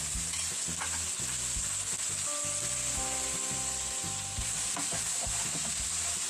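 Chicken drumettes sizzling in hot oil and marinade in a nonstick frying pan while being stirred and turned. There are two sharp knocks, about a second in and near five seconds in.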